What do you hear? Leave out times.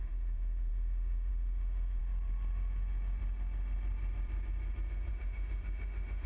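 Motorcycle engine running under a rider's throttle, its pitch falling and rising through gear changes and bends, over a heavy low rumble of wind on the microphone.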